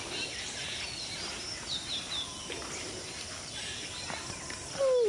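Rural outdoor ambience with birds chirping, a few short high chirps about two seconds in. Near the end, a brief loud call sliding down in pitch.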